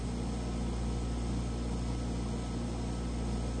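Steady low mechanical hum with a faint hiss above it, typical of a cryostat's refrigeration unit running.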